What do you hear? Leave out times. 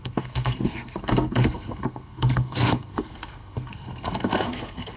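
Sliding paper trimmer cutting cardstock.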